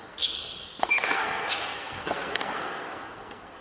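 Squash rally: a few sharp knocks of racket and ball off the court walls, roughly a second apart, with short high squeaks from the players' shoes on the court floor.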